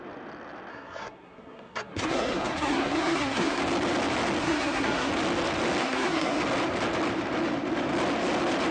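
Building implosion: an old refrigeration building collapsing after its demolition charges fire. A sharp bang about two seconds in is followed by a loud, sustained crashing and crackling of falling structure and debris, which fades near the end.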